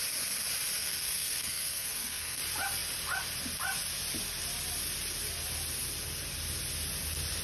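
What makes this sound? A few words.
frying chicken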